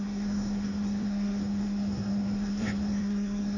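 Steady low hum of an idling vehicle engine, with a faint steady insect trill above it. There is one brief click about two and a half seconds in.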